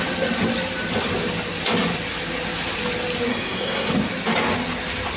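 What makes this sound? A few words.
excavator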